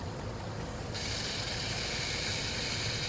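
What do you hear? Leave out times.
Irrigation sprinkler ticking rapidly.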